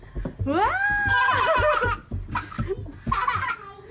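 A small child's high-pitched squealing laugh, rising in pitch and held for about a second and a half, then a shorter squeal of laughter about three seconds in.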